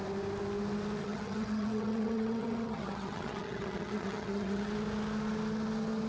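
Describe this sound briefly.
Onboard engine of an F2000 open-wheel race car at race pace, with wind noise: the engine note holds a nearly steady pitch, stepping slightly.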